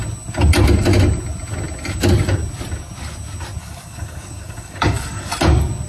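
Wooden spoon stirring and scraping a sticky Rice Krispies mixture around a frying pan, knocking against the pan: several irregular scrapes and knocks, a cluster about a second in and another about five to six seconds in.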